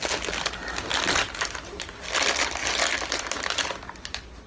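Crinkling of a bag of Broadway sour cream and onion potato chips as it is handled, in irregular bursts of rustling that die down about four seconds in.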